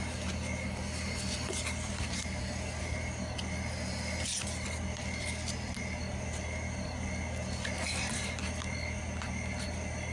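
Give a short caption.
Trading cards being handled and flipped through on carpet: scattered soft clicks and rustles.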